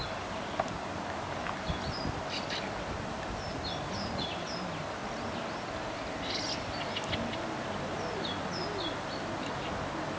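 Small birds chirping now and then, and pigeons cooing in low, rising-and-falling notes through the second half, over a faint steady hum.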